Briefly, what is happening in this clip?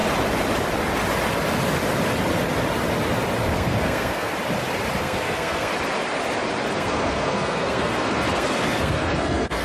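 Small sea waves breaking and washing up a sandy beach: a steady rush of surf that swells and eases, with wind buffeting the microphone.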